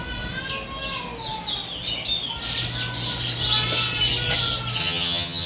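Caged bullfinch singing: a run of whistled notes that slide up and down in pitch, turning into a busier stretch of quick chirps and trills from about two and a half seconds in.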